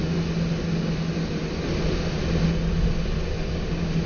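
Boeing 737-800 flight-deck noise on the runway at takeoff: a steady hum over the low rumble of its CFM56 engines, growing somewhat louder about two seconds in.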